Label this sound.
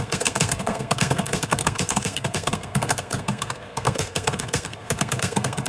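typewriter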